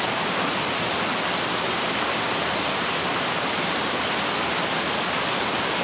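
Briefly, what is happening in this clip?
Sengataki Falls pouring into its plunge pool.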